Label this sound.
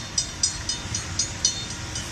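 crossing bell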